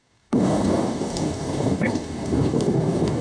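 Rain and thunder from a storm scene on a soundtrack, a faint steady noise with rumbling swells that starts suddenly under half a second in and cuts off suddenly.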